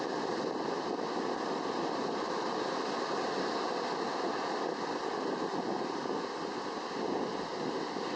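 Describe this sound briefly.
Steady rushing noise of wind and water, with wind on the microphone.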